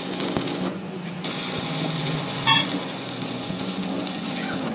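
Electric arc welding on a steel gear: the arc gives a steady crackling sizzle, which eases briefly about half a second in and stops shortly before the end.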